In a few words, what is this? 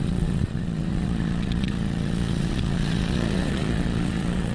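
motor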